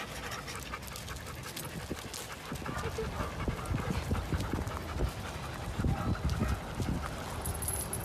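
Several dogs panting, with irregular low thumps and bumps that are loudest in the middle.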